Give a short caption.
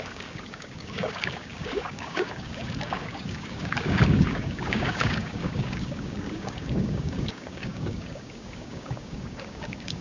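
Small waves lapping and splashing against shoreline rocks, coming in irregular swells with light trickling splashes.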